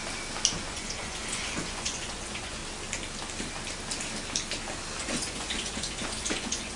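Mittelspitz puppies lapping water from a shallow bowl: scattered small wet clicks and ticks at an irregular pace, over a low steady hum.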